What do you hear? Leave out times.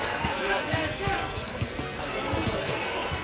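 Voices of players and spectators calling out over a basketball bouncing on a hardwood court, with many short knocks, all echoing in a large gym.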